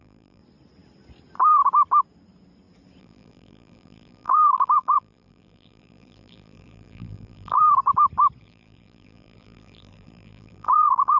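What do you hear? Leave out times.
Zebra dove (perkutut) cooing.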